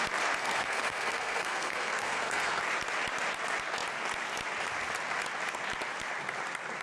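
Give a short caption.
Audience applauding.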